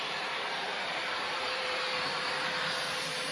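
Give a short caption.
FCM Soteco commercial vacuum cleaner running steadily, its motor holding a steady whine under the rush of air, while the floor tool is pushed back and forth over a laminate floor, the suction noise swelling and easing with each stroke.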